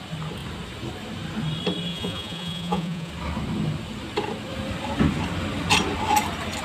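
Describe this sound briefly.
Steel cam timing chain of a TVS Ntorq 125 engine clinking and rattling as it is handled and fed past the piston and cylinder studs.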